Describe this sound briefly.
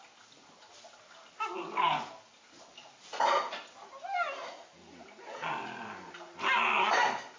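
Two 11-week-old smooth collie puppies play-fighting and vocalizing in short, irregular bursts of dog noises, one of them gliding up and down in pitch.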